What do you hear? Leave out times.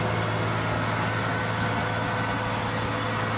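Neato Botvac D7 robot vacuum running steadily on a hard floor: a constant motor hum with a held tone above it over a rushing noise, with a few faint clicks.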